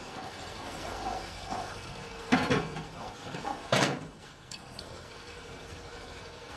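Metal clanking as freshly cast aluminium pans and mold parts are handled: two loud clanks with a short ring, about a second and a half apart, then a few lighter clinks.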